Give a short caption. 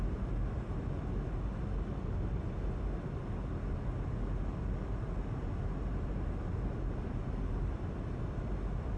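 Steady road and engine noise of a car driving, heard from inside the cabin: an even rumble with no distinct events.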